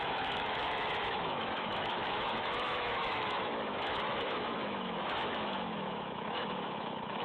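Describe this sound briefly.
Two-stroke chainsaw engine powering a homemade snowblower, running at changing speed with its pitch rising and falling.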